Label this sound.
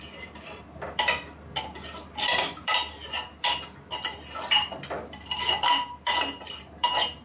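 spoon stirring pot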